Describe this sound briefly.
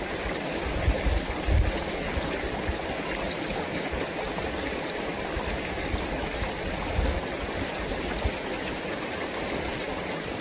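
Steady rushing noise of running water.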